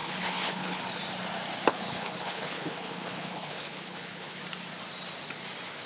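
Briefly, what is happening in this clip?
Steady outdoor background noise.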